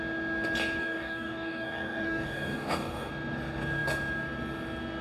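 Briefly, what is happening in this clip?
A steady machine hum with a low tone and a higher whine, with a couple of faint clicks.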